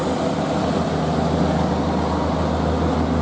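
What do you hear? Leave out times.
Heavy diesel trucks, among them a FAW JH6 tractor unit, driving past on a highway: engines running with a steady low hum and tyre noise on the asphalt, with vehicle horn toots.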